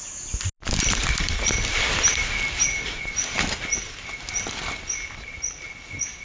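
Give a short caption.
Outdoor insect chorus.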